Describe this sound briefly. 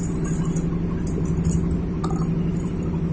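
Light metallic clicks and clinks from fingers brushing the tips of stainless-steel welding electrodes packed in a steel canister.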